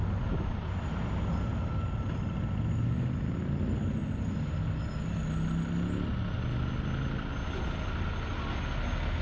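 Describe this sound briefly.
Loaded logging trucks driving past close by, their diesel engines rising in pitch as they pull away.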